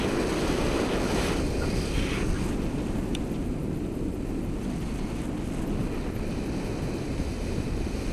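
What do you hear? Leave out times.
Wind from flight rushing over the microphone of a pole-mounted action camera on a tandem paraglider: a steady, dense low rumble with a few stronger gusts.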